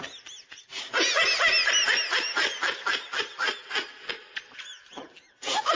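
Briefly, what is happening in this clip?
Laughter.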